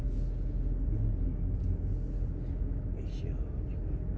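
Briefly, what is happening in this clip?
Low rumble of a car's engine and tyres, heard from inside the cabin while driving slowly along a narrow paved road.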